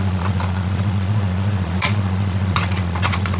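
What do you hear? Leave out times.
Scattered small clicks and taps of a screwdriver turning screws in the plastic base of a Dell Inspiron 1525 laptop.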